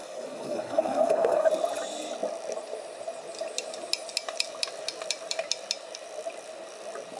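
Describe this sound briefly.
Scuba diver breathing through a regulator underwater.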